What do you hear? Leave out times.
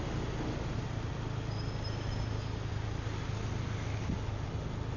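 Small motor-vehicle engine, most likely a motorbike's, running steadily at low road speed.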